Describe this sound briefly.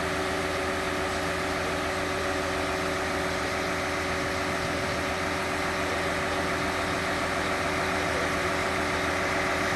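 Truck-mounted concrete boom pump running steadily.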